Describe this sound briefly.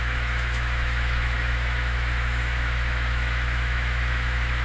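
Steady low electrical hum with an even background hiss, broken by a few faint short clicks.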